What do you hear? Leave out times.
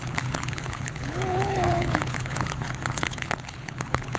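Steady outdoor hiss aboard a boat, with the boat's engine humming low underneath and a frequent light crackle like rain.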